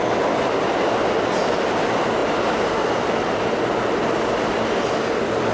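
New York City subway train running alongside an underground station platform: a loud, steady rumble of steel wheels on the rails.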